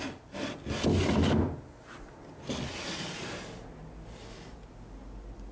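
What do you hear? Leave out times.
Wooden drawers of an old chest of drawers being pulled open and pushed shut several times, wood scraping and rubbing on wood as they slide.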